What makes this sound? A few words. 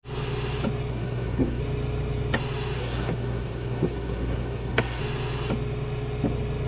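hum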